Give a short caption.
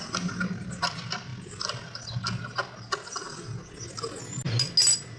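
Wrench working a nut on a terminal bolt inside a metal battery-charger case: irregular metallic clicks and ticks.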